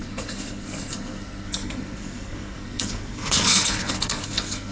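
Metal tape measure worked inside a drinks vending machine, clicking and rattling against the metal product spirals. A few separate clicks, then from about three and a half seconds in a louder, dense clattering.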